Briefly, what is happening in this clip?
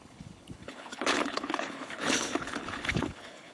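Snail shells clacking against each other and into a plastic bucket as they are picked from a rock pool by the handful.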